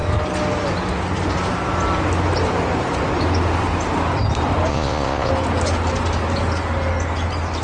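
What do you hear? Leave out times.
Doves cooing in short repeated phrases.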